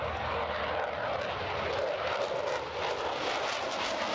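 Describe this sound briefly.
Lockheed Martin F-22 Raptor's twin Pratt & Whitney F119 turbofan engines, loud jet noise during an aerobatic display.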